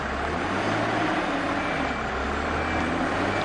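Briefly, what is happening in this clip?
Wheel loader's diesel engine running and revving up and down as it works.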